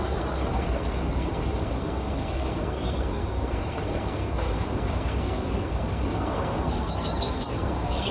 Sucholewski forest - forest ambience, rattling bird
morning winter ambience in the sucholewski forest. lots of bird activity. one particular bird making its rattling call in more or less regular intervals. gentle hight pass filter applied to remove overwhelming boomy noise of the heavy traffic around the forest (sony d50)
Poznań, Poland, 8 February 2018